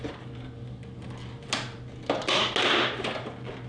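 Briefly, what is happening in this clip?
Rigid plastic blister packaging crackling and snapping as it is pulled apart by hand.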